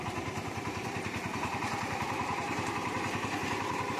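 Farm tractor's engine running with a steady, rapid chug, growing a little louder over the few seconds.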